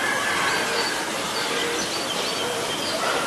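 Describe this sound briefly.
Several birds calling at once: short high chirps overlapping with longer, lower held notes.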